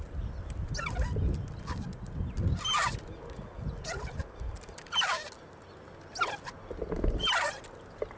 Swing Sound
Swinging on a park swing in the outdoors.
Outdoors, Park-swing, Squeak, Swing